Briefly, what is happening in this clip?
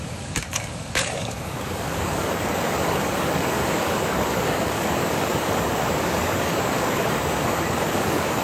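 Mountain stream rushing over rocks and small waterfalls.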